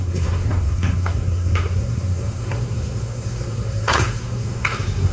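Light metal clicks from a wrench and a steel foot-peg bracket being handled during disassembly, with one sharper clink about three and a half seconds in and a smaller one just after, over a steady low hum.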